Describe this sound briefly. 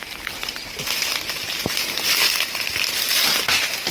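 Leaves and twigs rustling and crackling as a fruiting branch is pulled down and handled.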